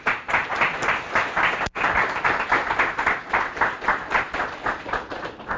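A small audience clapping, a run of distinct, closely spaced claps that thins out and stops just before the end. There is a momentary dropout in the recording about one and a half seconds in.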